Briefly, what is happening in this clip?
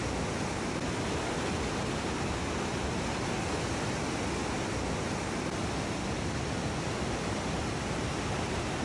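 Whitewater of a large river forced through a narrow rock gorge, a steady, unbroken rush of water.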